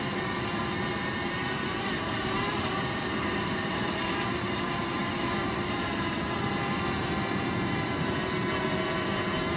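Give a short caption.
Small quadcopter drone (DJI Mavic Mini) hovering close by, its propellers giving a steady buzzing whine of several tones that waver slightly in pitch as it holds position and turns.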